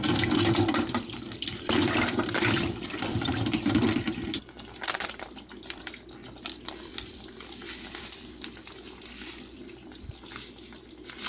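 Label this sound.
tap water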